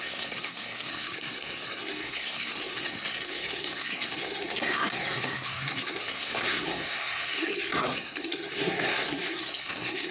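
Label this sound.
cooking pan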